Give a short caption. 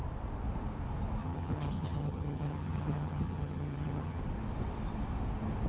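Car driving along a road.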